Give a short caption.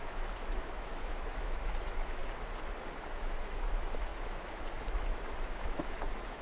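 Shallow river rushing steadily over stones and gravel riffles, with a low rumble underneath.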